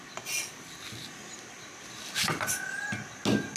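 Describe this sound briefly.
Kitchen utensils knocking and clattering on a hard surface.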